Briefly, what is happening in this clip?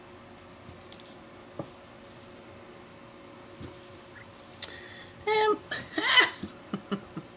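Craft supplies being handled on a tabletop.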